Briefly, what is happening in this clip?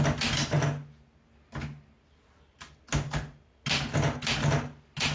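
Olympia SM9 manual portable typewriter being typed on: quick runs of key strikes, the typebars clacking against the platen, broken by short pauses.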